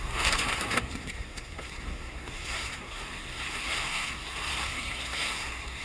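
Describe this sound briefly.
Water rushing and splashing along the hull of a sailboat under way.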